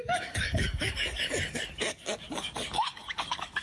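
People laughing in short, rising and falling bursts over a rough background noise.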